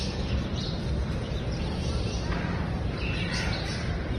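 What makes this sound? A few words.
birds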